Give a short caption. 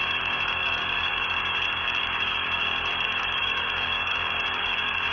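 Sonified molecular-dynamics data: the velocity of one silicon atom near a silicon–germanium interface, along the direction parallel to the interface, played as sound. Its pitches are the atom's lattice vibrations scaled down into hearing range, heard as a steady drone of many held tones with a bright high whine as the loudest part.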